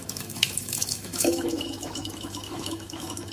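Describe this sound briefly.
Thin stream of water from a kitchen faucet pouring into the neck of a large plastic water bottle: a continuous trickling splash with small clicks and drips.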